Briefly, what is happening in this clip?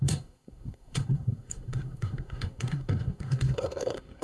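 Hands handling a plastic relay control box and its cables: a run of light clicks and knocks.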